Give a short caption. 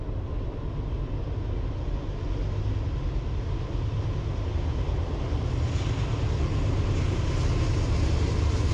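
Approaching Norfolk Southern freight train with three diesel locomotives.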